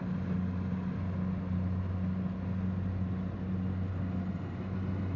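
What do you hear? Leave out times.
Kubota DC-70 rice combine harvester running while it cuts rice, a loud, steady low engine hum under the noise of the cutting and threshing machinery.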